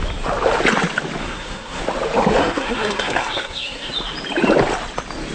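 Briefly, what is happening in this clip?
Someone wading through shallow river water.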